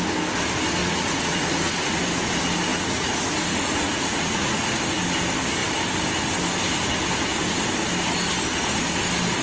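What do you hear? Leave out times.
Corn mill machinery running: a loud, steady mechanical din with a low hum under it.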